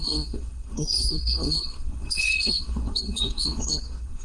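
Quick, irregular high-pitched chirps and squeaks at varying pitches, over a faint steady low hum.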